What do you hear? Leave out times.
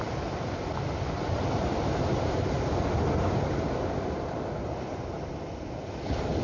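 Sea waves breaking and washing up a pebble beach at high tide.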